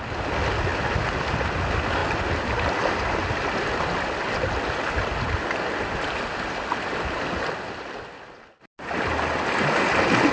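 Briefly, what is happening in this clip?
Columbia River waves washing against the shore: a steady rushing noise.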